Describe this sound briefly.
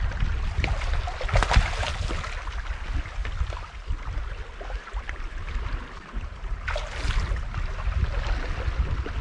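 Wind rumbling on the microphone over water lapping and splashing at the angler's feet, with several sharper splashes as a hooked bass is played and landed.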